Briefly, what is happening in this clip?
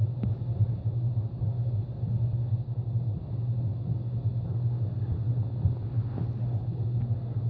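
A steady low hum that starts suddenly at the outset and holds level throughout, with a few faint knocks over it.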